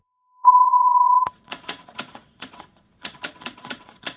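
A steady, high single-tone beep lasting under a second, then a sharp click and a run of typewriter key strikes, irregular, about four a second.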